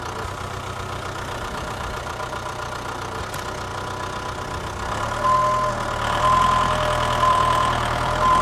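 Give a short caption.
Tractor engine idling with a steady rumble.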